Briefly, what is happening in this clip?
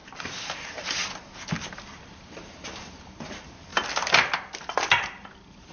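Metal tools and parts clinking and clattering on a sheet-metal workbench top, in irregular knocks.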